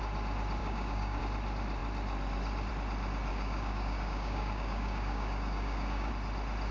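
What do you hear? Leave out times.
Caterpillar 3126 inline-six turbo diesel engine of a Chevrolet C7500 truck running at a steady speed.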